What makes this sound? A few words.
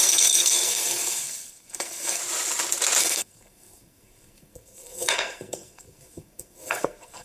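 knife chopping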